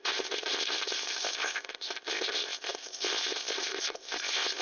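Plastic wrapping being slit with a blade and torn off a plastic toy capsule ball, crinkling and crackling throughout.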